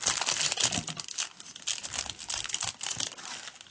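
Clear plastic sleeves around makeup brushes crinkling and rustling as they are handled, a dense run of irregular crackles.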